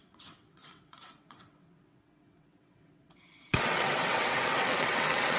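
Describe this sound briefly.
Light clicks and taps of a brass Nerrad FireJet nozzle being handled and screwed onto a hand torch's wand.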